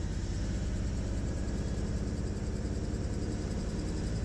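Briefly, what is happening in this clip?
Helicopter engine and rotor running steadily with a constant low hum and hiss.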